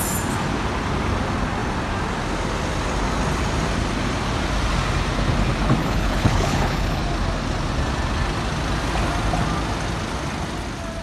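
Road traffic: cars driving over the level crossing after the barriers lift, a steady rumble of engines and tyres that fades out near the end.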